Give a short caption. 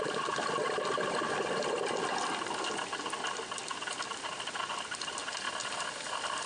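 Scuba diver's exhaled bubbles from the regulator.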